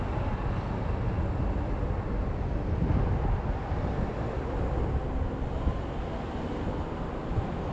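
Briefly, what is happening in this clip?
Steady city street traffic noise, with low wind rumble on the microphone.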